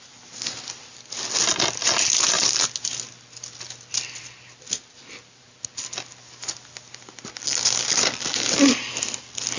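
Plastic shrink wrap being torn and crinkled off a DVD case, in two spells of rustling (one about two seconds in, another near the end) with scattered light crackles between.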